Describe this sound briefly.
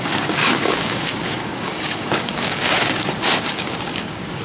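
Dry leaf litter rustling and crackling under macaques moving and handling twigs, with many scattered sharp clicks.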